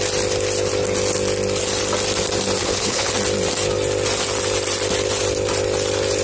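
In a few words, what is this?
plastic bag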